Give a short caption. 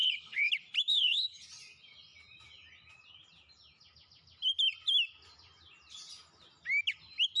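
Oriental magpie-robin singing.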